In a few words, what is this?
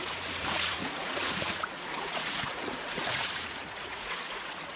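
outboard motor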